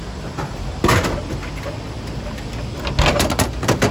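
A can drops through a Coca-Cola vending machine and lands in the delivery bin with one loud thud about a second in. Near the end comes a rapid run of clacks and knocks as the plastic flap of the bin is pushed open and the can is pulled out.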